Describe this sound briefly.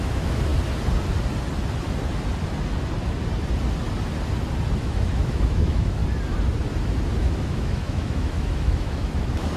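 Ocean surf washing and breaking on a beach, with wind buffeting the microphone: a steady rushing noise.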